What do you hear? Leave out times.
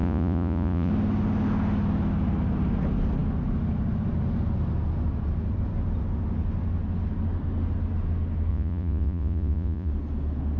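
Carbureted 1965 Ford Mustang Fastback's engine heard from inside the cabin while driving.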